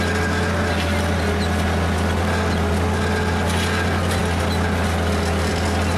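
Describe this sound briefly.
Tractor engine running steadily under load, pulling a multi-bottom moldboard plow through the ground, a constant low drone.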